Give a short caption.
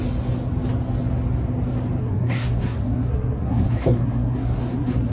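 Soft scraping and handling sounds of buttercream cake decorating over a steady low electrical hum.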